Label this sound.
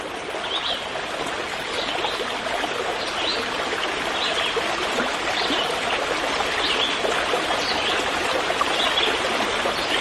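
stream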